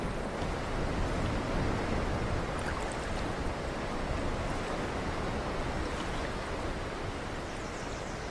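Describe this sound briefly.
Waterfowl calling.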